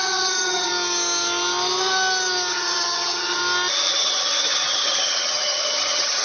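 A Dremel rotary tool's small cutoff disc whines steadily as it cuts slowly into a stainless steel bolt, the hard stainless wearing the disc. About three and a half seconds in, an angle grinder's cutoff wheel takes over with a hissing grind through the bolt, which cuts off suddenly near the end.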